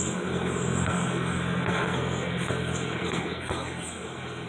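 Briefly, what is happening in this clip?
A basketball bouncing on the ground over and over.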